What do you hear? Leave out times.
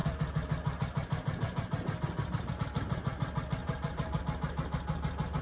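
1952 Landini L35 hot-bulb tractor's single-cylinder two-stroke engine idling with a slow, steady, even beat.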